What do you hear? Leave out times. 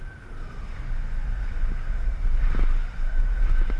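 Amusement ride running, heard from on board.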